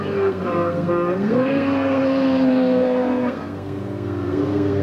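Snowmobile engines running at high revs. The pitch wavers, then climbs to a held high note about one and a half seconds in. The sound drops off suddenly about three and a half seconds in, and another sled's engine comes up as it skims across open water.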